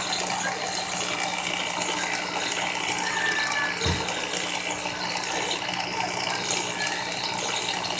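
Aquarium filter or pump running: steady running-water noise with a constant hum underneath. A single low thump about three and a half seconds in.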